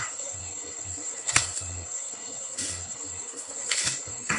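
A few faint clicks and taps of chopped nuts and a plastic tray as a frozen kulfi is pressed and rolled in them. A steady high-pitched whine and a low hum run underneath.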